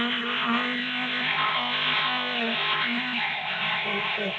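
Electric hand sander running steadily on the edges of clamped wooden boards, then switched off a little after three seconds in, its motor pitch falling as it winds down.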